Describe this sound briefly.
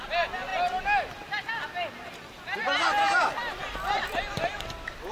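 Youth football players and spectators shouting across an open pitch.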